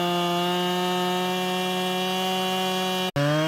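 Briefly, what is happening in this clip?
Husqvarna 572 XP two-stroke chainsaw in a Granberg chainsaw mill, running at full throttle under load while ripping a slab from a big maple log.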